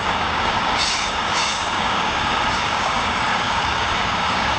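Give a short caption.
Long intermodal container freight train, hauled by an electric locomotive, passing at speed.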